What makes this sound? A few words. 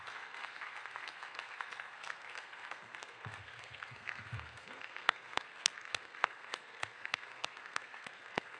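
applause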